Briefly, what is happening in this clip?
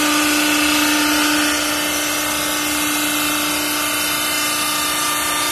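Vertical hydraulic textile baler's electric motor and hydraulic pump running with a steady tone.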